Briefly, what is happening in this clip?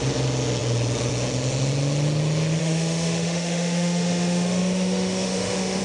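Pulling tractor's diesel engine running at a steady speed.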